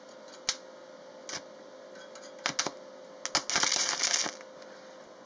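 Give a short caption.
Stick (MMA) welding with a coated aluminium electrode. The rod scratches and sputters in several short, failed attempts to strike the arc, which is a struggle to strike on aluminium.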